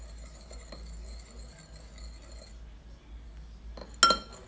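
Metal spoon stirring oil and food colouring in a small glass bowl, quietly at first, then one sharp clink of the spoon against the glass about four seconds in, ringing briefly.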